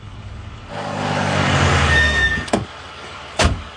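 Taxi cab driving up and pulling to a stop, its engine and tyre noise swelling and then dying away with a brief high squeak. A click follows, then the thud of a car door shutting.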